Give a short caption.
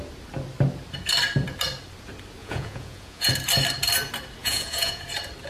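Wavy snap ring being worked into its groove in a 47RE transmission's steel forward clutch drum: irregular metallic clicks and clinks of steel on steel, some ringing briefly.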